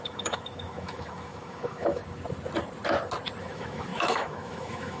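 A few scattered light clicks and knocks as gloved hands handle the wiring and plastic connectors inside the Segway X260 electric dirt bike's frame. The sharpest come about two, three and four seconds in.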